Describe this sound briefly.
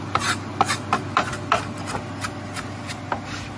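Chef's knife chopping garlic on a wooden cutting board.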